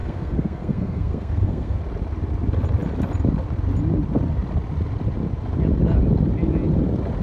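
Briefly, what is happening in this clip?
Motorcycle engine running at low speed over a rough grassy trail, with wind buffeting the microphone.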